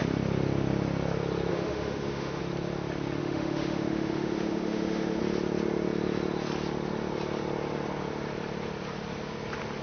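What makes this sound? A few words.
engine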